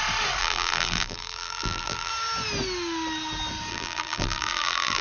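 Dremel rotary tool with a carving bit cutting through a fiberglass bulkhead: a high whine with a gritty grinding noise over it for the first second or so, then the whine drops to a lower steady pitch about halfway through.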